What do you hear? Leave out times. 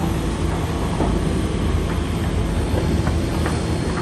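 Heavy earthmoving machinery at work: a diesel engine running steadily under load, with scattered clanks and knocks of steel and stone.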